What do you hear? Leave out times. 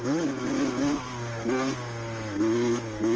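KTM dirt bike engine revving hard under throttle, its pitch climbing and dropping again and again.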